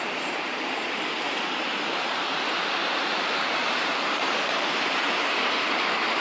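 Steady rushing noise without any pitch, with two short clicks close together about four seconds in.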